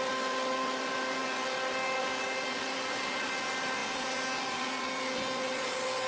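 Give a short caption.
Fulltek PA-3713 CNC machining center's spindle running a large profile cutter through solid wood: a steady whine over the hiss of the cut.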